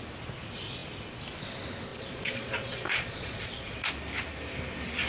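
A few faint, scattered clicks and knocks, from a phone camera being handled and carried across a room, over quiet room tone with a faint steady high-pitched hum.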